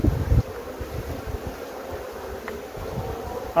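Honeybees from an open, well-populated hive humming steadily. In the first half-second there are a few low thumps and rustles as gloved hands handle the frames.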